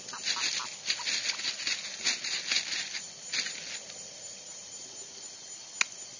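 Handling noise of hands working with small fishing gear: a quick run of crinkling, rustling clicks for about four seconds, then one sharp click near the end. Crickets chirp steadily behind it.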